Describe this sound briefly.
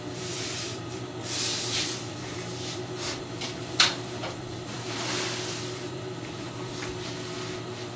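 Drapery fabric rustling and swishing as it is smoothed and folded by hand on a worktable, broken by a few sharp knocks and taps.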